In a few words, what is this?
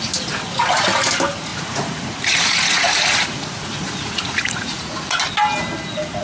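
water splashing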